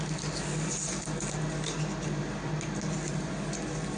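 Blue painter's tape being peeled off a painted valve cover by hands in nitrile gloves: scattered soft crackles and rustles, over a steady low hum.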